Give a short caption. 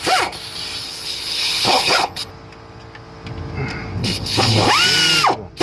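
Pneumatic air ratchet running down cylinder head bolts in repeated bursts, with a rapid clicking and an air-motor whine whose pitch rises and falls with the load, and two short pauses between bolts.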